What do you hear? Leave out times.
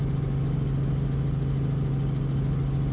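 Helicopter in flight: a steady, loud drone of rotors and turbine engine with a deep hum and a faint high whine, unchanging throughout.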